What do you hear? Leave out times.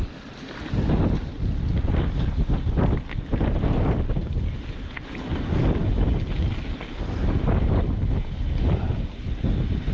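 Wind buffeting a mountain bike's handlebar camera microphone over the rumble and rattle of the tyres on a rough track.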